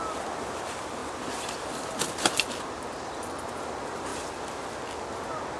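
Steady outdoor background hiss with a few faint chirps, and a short cluster of sharp clicks and taps about two seconds in from handling a carp on an unhooking mat.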